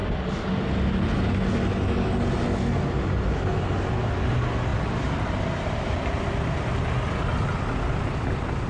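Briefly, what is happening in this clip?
A motor vehicle's engine running steadily, a low rumble under a rushing noise.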